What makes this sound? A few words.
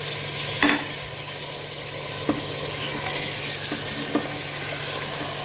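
frying meat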